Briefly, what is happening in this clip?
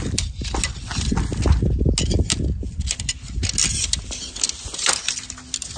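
Shock-corded tent pole sections clicking and knocking against each other and their pivot hardware as they are handled and fitted together, in irregular sharp ticks.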